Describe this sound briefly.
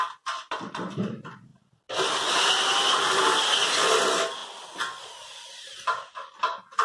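Small metal parts and tools clicking and tapping in quick, irregular knocks as a sewing machine is assembled and washers are fitted.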